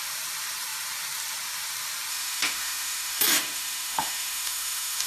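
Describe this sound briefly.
Chopped onions sizzling in oil in a nonstick frying pan, a steady hiss, as they are sautéed with ginger-garlic paste. A plastic spatula and spoon knock and tap against the pan now and then.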